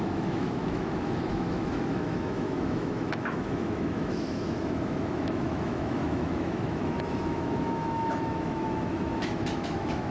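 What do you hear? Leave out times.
SEPTA Market-Frankford Line elevated subway car running on its track, heard from inside the car as a steady loud rumble of wheels on rail.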